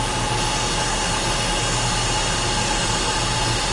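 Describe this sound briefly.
Hot air rework station blowing a steady hiss of air onto a BGA chip, melting the solder under the A14 CPU so it can be lifted off, with a faint steady whine underneath.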